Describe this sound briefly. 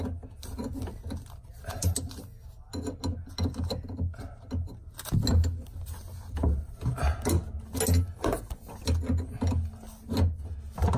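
Steel open-end wrench clicking and knocking against the nut joining a braided supply hose to a brass angle stop valve under a sink, as a stuck, overtight nut is worked loose. Irregular sharp clicks and knocks.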